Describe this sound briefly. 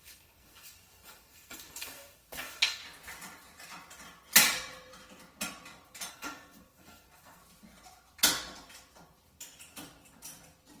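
A ratchet strap being unfastened and pulled off a cast iron radiator: scattered metallic clicks and knocks.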